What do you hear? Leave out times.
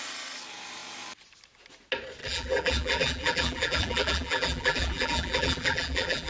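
A hand file scraping in quick, repeated strokes, in several short cut-together stretches.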